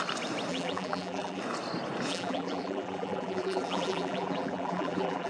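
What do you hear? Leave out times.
Small birds chirping in quick, short calls over a steady background noise.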